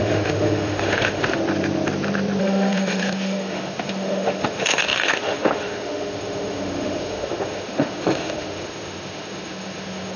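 A crumpled wad being dabbed and pressed onto wet spray paint on a board, giving scattered crackling and light clicks, with two sharp clicks a third of a second apart about seven and a half seconds in. A steady low motor hum runs underneath, fading away.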